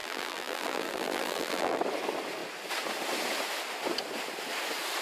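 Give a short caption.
Wind buffeting the microphone over the rush of water past the hull of a sailing boat moving fast through waves, rising and falling in gusts.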